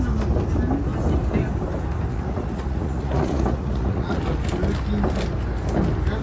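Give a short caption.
Suspended monorail car running along its track, heard from inside the car as a steady low rumble, with people's voices talking over it.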